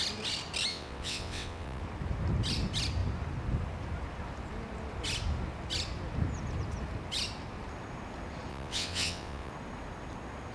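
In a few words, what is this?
bird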